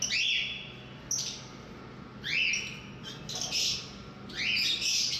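Small pet parrots squawking: shrill calls in bursts about once a second, each call sweeping up and then down in pitch. The sound cuts off abruptly just before the end.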